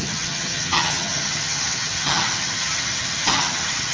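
Fire engines' diesel engines running steadily, with a short sharp noisy pulse repeating about every second and a quarter.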